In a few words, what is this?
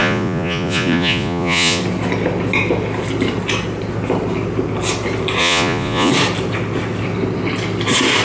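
chopsticks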